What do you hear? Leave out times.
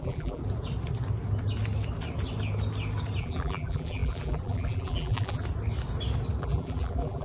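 Guinea pigs crunching hard pellets, a steady patter of small crunches over a low background hum.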